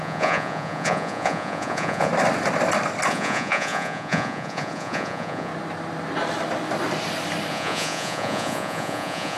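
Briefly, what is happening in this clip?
Scrap-handling excavator with a grapple working.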